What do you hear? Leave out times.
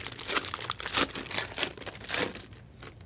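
Foil wrappers of 2023 Panini Prizm NASCAR trading-card packs crinkling as they are handled and torn open.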